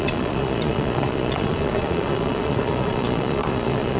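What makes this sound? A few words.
clicks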